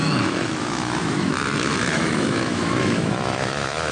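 Several Kawasaki KLX single-cylinder four-stroke dirt bike engines revving as the bikes ride by, more than one engine at a time, their pitch rising and falling as they pass.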